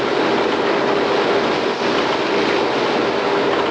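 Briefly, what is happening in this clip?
Steady machinery drone and wind-and-sea noise on the open deck of a tug under tow, with a faint steady hum throughout.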